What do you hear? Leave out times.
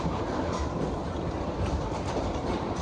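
Maxwell 10-car waltzer running at full speed: a steady low rumble from the cars rolling round the undulating track, with scattered light clacks.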